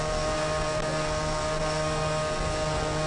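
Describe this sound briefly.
Moped engine running loud and steady, holding an almost unchanging pitch throughout.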